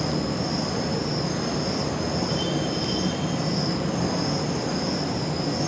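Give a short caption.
Crickets trilling faintly and steadily, a high, finely pulsing chirr that runs without a break, over low room hiss.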